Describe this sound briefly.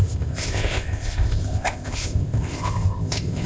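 Steady low engine hum, with scattered dry crackles and rustles of nipa palm leaves being handled and threaded into a thatch panel.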